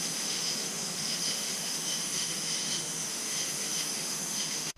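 Night insect chorus: crickets chirping steadily in a few high tones, one of them pulsing, over an even hiss. It cuts off abruptly near the end.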